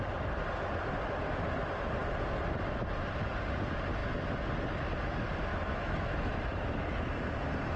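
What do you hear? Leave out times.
Semi truck running and rolling slowly, a steady mix of engine and road noise picked up from outside the cab.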